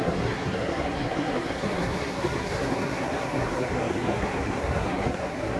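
Ocean surf breaking and washing on a sandy beach, a steady, even roar of waves with wind buffeting the microphone.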